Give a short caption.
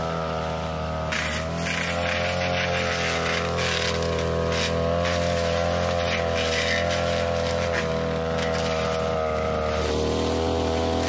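A 42cc backpack brush cutter engine runs at high revs while its blade cuts through thick weeds and brush.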